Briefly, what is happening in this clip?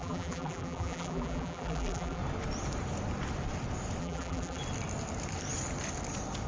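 Stray cats eating food set on the ground: faint, scattered soft clicks of chewing over a steady low background rumble.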